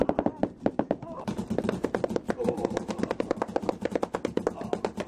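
Paintball marker fired in rapid succession, a fast string of sharp pops several times a second, with voices shouting under it.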